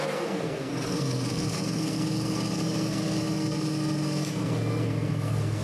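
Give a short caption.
Ford 347 cubic-inch stroker small-block V8, built on a 302 block, running a wide-open-throttle dynamometer pull with revs climbing toward about 5,800 rpm.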